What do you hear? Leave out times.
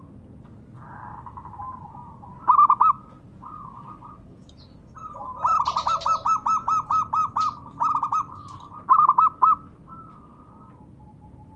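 Zebra dove (perkutut) cooing.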